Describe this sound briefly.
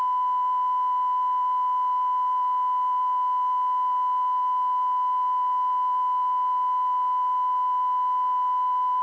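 Television test-transmission tone sounding with a test card: a single steady, unbroken tone over faint hiss.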